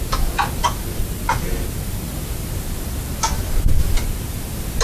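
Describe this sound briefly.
Multimeter probe tips clicking and tapping against the motherboard while voltage is measured on the power-button pins: about a dozen light, irregular clicks with a few dull knocks among them.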